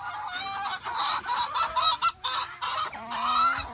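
A flock of bantam Polish chickens calling and clucking, several birds at once, busiest and loudest through the middle.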